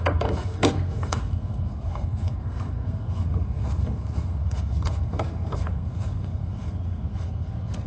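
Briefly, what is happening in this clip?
Handling noises.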